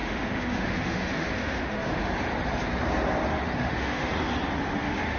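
Steady rumble of road traffic with no distinct events.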